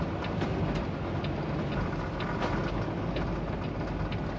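Steady drone of a Peterbilt semi-truck's engine and tyres heard from inside the cab while driving, with a few faint rattles scattered through it.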